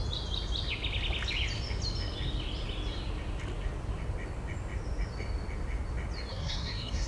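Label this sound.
duck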